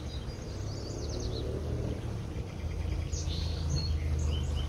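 Small birds chirping over a steady low background rumble: a quick trill of rapid notes about half a second in, then scattered short higher chirps in the middle.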